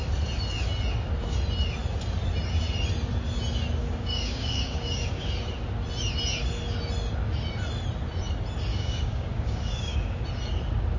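Birds chirping, many short repeated calls, over a low steady background rumble.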